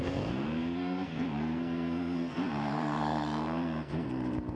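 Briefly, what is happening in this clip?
Sport quad (ATV) engine heard from on board while riding over sand. It runs continuously, rising and falling in pitch several times with the throttle.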